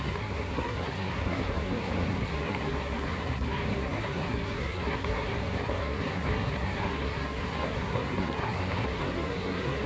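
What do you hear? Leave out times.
Low, held droning chords of an early-1930s film score over heavy hiss and rumble from an old soundtrack.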